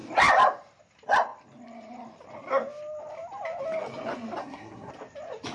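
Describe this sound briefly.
A dog whining and yelping.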